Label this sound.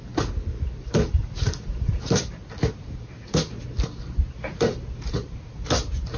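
basketball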